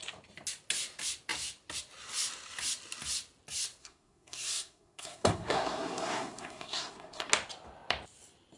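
A small hand brush sweeping crumbs off a plastic cutting mat into a dustpan: a quick run of short brush strokes, then longer sweeps about five and a half seconds in. A couple of sharp taps near the end as a mesh-backed sheet of stone tiles is set down on the mat.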